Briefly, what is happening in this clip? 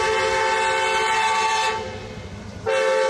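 Norfolk Southern diesel locomotive's multi-tone air horn sounding the grade-crossing signal.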